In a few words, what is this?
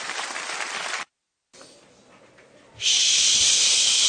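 shushing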